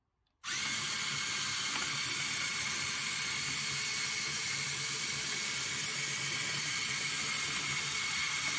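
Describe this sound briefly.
Electric drive motors of a 3D-printed four-track RC crawler running at fast driving speed, a steady high whine.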